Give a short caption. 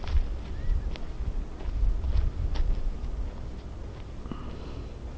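Footsteps on dry dirt and brush, a scatter of short scuffs and snaps, over a steady low rumble of wind on the microphone.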